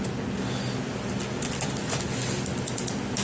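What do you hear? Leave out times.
Computer keyboard being typed on: scattered light key clicks in short runs.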